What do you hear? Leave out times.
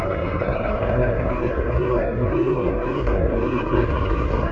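A drift car's engine held high in the revs.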